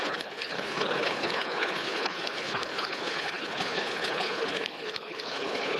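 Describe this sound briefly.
OO gauge model train running past: the wagons' metal wheels rumble and click over the rail joints, swelling as the train nears and fading as it goes.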